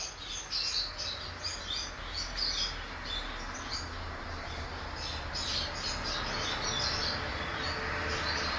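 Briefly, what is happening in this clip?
Many short, high chirps and tweets, on and off throughout, over a steady low hum.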